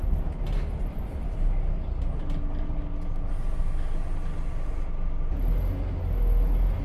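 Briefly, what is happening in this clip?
Inside a 2003 Scania N94UD Omnidekka double-decker bus.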